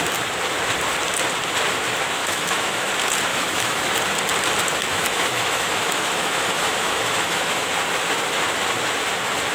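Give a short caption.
Clear plastic spare-parts bags and a small cardboard parts box being handled, with a few sharp crackles, over a steady hiss.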